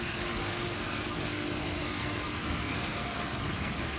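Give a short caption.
Steady machinery noise of a running PP/PE plastic film pelletizing line, a constant hum and rush with a few faint whining tones that come and go.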